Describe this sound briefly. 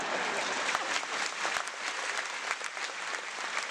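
Large crowd applauding steadily, a dense patter of many hands clapping at once.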